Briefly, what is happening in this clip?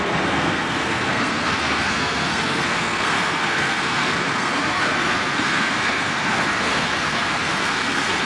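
Steady, loud rushing machinery noise from a CNC plasma beam-cutting robot at work, an even hiss and rumble that does not pause.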